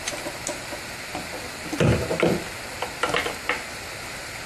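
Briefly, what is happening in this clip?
Scattered light clicks and handling noises of a metal hose clamp being worked into position on a rubber catch can hose.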